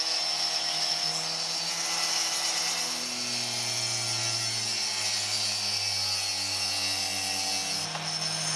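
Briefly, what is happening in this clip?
Dremel-type rotary tool with a diamond cutting disc cutting Welsh slate under a trickle of water: a steady motor whine over the high gritty hiss of the cut, the whine shifting in pitch a few times as the disc works.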